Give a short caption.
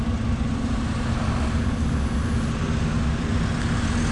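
Scania bus's diesel engine idling with a steady low drone.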